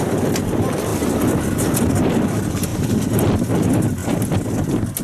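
Steady wind rumble on the microphone over a small boat's outboard motor running at sea.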